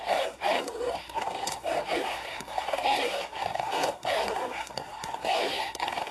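Dogs growling and snarling in a fight, in rough irregular bursts with no let-up, with a few sharp clicks among them.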